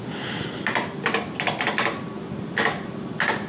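Typing on an Apple II Plus keyboard: a quick run of key clicks about half a second in, then a few spaced presses, as a file name is keyed in at a prompt.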